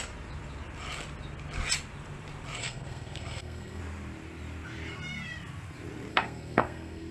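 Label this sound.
scribe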